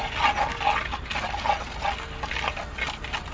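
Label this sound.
mortar and pestle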